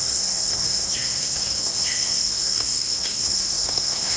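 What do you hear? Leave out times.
Steady high-pitched insect buzzing.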